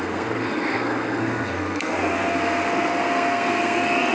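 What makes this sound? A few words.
hair clipper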